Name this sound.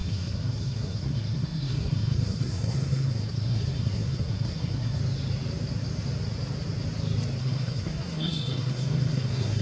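vehicle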